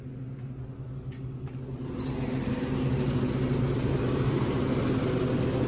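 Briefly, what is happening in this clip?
Steady hum and rush of a walk-in beer cooler's refrigeration fans and compressor.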